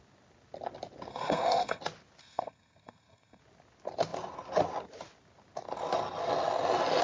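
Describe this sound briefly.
Shrink-wrapped cardboard boxes being handled while a blade slits and scrapes along the plastic wrap. The sound comes as irregular scratchy, rubbing bursts with a few clicks and short pauses between them.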